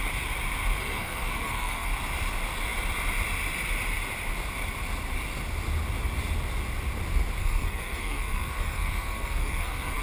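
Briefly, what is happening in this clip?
Wind rumbling on the microphone of a camera riding along on a bicycle.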